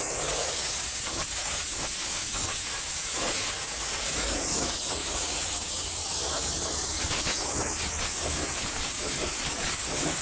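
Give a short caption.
High-pressure washer jet hissing steadily as it blasts mud off a truck cab's side panels, with water spattering onto the wet ground.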